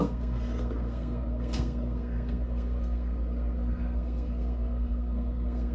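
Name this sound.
sofa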